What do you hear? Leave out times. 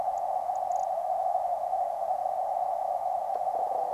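Steady, muffled rushing hiss of creek water picked up by a camera sitting underwater, even and unchanging.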